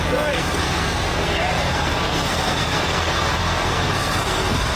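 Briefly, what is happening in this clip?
A vehicle engine running with a steady low hum.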